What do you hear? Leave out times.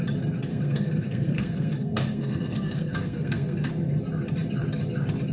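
Steady hum of a kitchen range hood fan, with a spoon clicking and scraping against an aluminium pot as a thick sauce is stirred.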